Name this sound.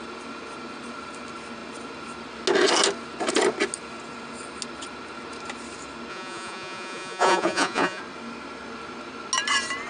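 cooking utensil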